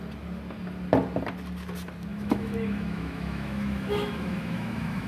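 Low, steady hum of a running motor, broken by several sharp clicks, which cuts off abruptly near the end.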